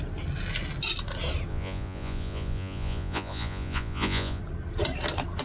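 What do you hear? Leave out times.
Metal spoon and fork clinking and scraping irregularly against an enamel plate while noodles are scooped up, with chewing between the clinks.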